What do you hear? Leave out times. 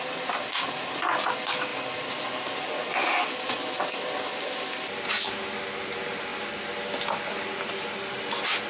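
Handling sounds on a workbench while paper is glued and pressed by hand.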